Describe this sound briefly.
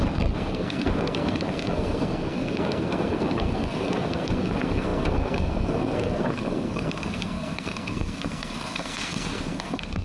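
Wind buffeting an action camera's microphone on a moving mountain bike, over steady rolling noise, with frequent short rattles and knocks from the bike on rough ground.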